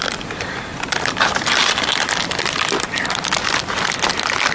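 Foil sauce packet crinkling and rustling in the hands in irregular crackles as it is worked at and tugged to tear it open.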